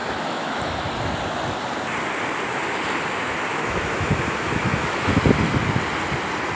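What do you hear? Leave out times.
Fast mountain river rushing over rocks in rapids, a steady loud wash of water, with a few low thumps on the microphone.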